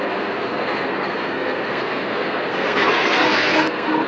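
Steady rushing background noise of an airliner flight deck, as on a cockpit voice recording, growing louder about three seconds in, with a sharp click just before the end. A repeating warning tone starts to sound just before the end.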